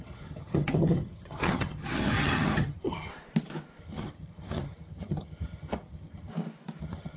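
Knocks and clunks of a large drain pan being handled and set in place, with a heavy thump about a second in and a scraping slide lasting about a second, followed by lighter scattered knocks.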